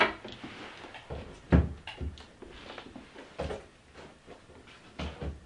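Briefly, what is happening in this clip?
Wooden doors in a small room being handled: a string of sharp clicks and knocks.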